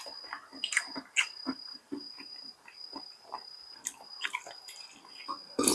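A person chewing and eating, with many short wet smacks and clicks of the mouth and one louder, longer rush of noise about five and a half seconds in. A faint steady high whine runs underneath.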